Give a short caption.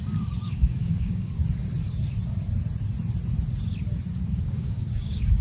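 Outdoor field ambience dominated by a low, uneven rumble of wind on the microphone, with a few faint short bird calls in the distance.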